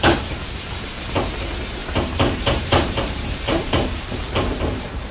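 Dry-erase whiteboard eraser rubbing across a whiteboard, a quick series of about a dozen short back-and-forth wiping strokes.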